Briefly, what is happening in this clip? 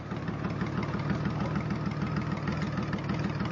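Cruiser motorcycle engine idling steadily.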